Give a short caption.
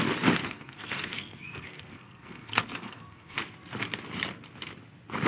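Leafy branches rustling and a plastic sack crinkling as fruit clusters are stripped off by hand and dropped into the sack, in irregular bursts.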